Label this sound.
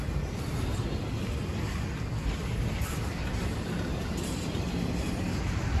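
freight train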